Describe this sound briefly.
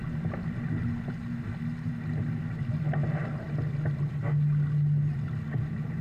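Water rushing along a Viper sportboat's hull and wind buffeting the microphone as the boat sails, with a steady low rumble.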